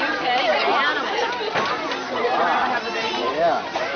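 Indistinct chatter of several people's voices overlapping, with no clear words.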